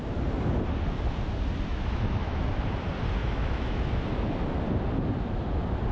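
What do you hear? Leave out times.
Ocean surf breaking and foam washing through shallow water in a steady rush, with wind blowing across the microphone.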